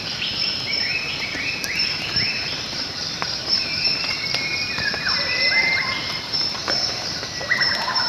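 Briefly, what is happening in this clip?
Tropical rainforest ambience. A steady, high, pulsing insect chorus runs throughout, and many whistled animal calls rise and fall in pitch over it.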